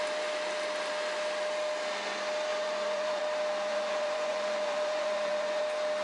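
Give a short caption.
Toro electric leaf blower running steadily with a high whine, blowing air down a homemade air tunnel.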